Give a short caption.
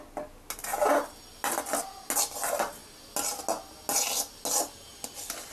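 Metal spoon clinking and scraping against steel vessels as rice is scooped into a pressure cooker.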